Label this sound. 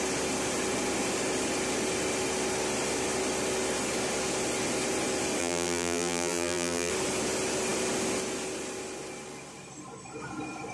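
olive mill machinery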